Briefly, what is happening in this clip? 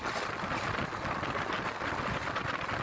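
Steady running noise of a moving passenger train, heard from an open coach doorway: wheels rolling on the rails and air rushing past.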